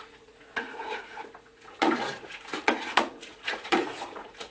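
A spoon stirring and scraping around the inside of a stainless steel stockpot, knocking against its sides, as dry malt extract is stirred into the wort to break up clumps. It is quiet for about the first two seconds, then comes a quick run of scrapes and clinks.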